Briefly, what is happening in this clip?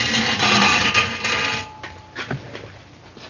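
Handling noise of a camera being picked up and turned: a few clicks.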